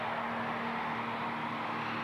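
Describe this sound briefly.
Diesel engine of a super-standard-class pulling tractor running at full throttle under load while it drags the pulling sled, held at a steady high pitch for the whole pull.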